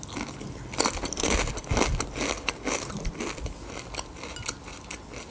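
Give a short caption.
Close-miked crunching and chewing of Doritos tortilla chips: many sharp crisp crunches in quick, irregular succession.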